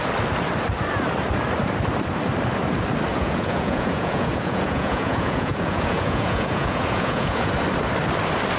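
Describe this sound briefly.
Muddy flash-flood water rushing in a steady, continuous wash of noise, with wind buffeting the microphone.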